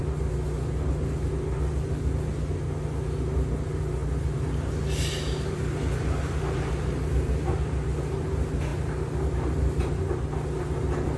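LG washing machine running mid-cycle: a steady low rumble.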